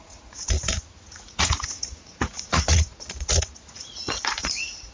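Irregular light clicks and crackles of a soft plastic nursery pot being squeezed and worked as a Japanese mint plant's root ball is loosened and pulled out, about ten sharp clicks, the loudest around three seconds in.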